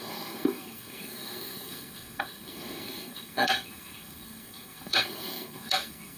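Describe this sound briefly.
Sharp metal clinks and knocks of steel engine parts being handled at the exposed crankshaft and connecting rods, about seven in all.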